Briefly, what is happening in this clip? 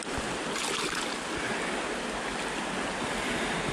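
Shallow river rushing over rocks, a steady hiss of flowing water.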